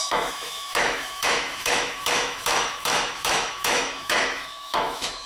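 Beaudry Peerless mechanical power hammer running, its ram striking the dies in a steady rhythm of about two to three sharp metallic blows a second, with the blows slowing and weakening near the end. The stroke is short because the dies open only about an inch and a half, which the owner puts down to a built-up bottom die.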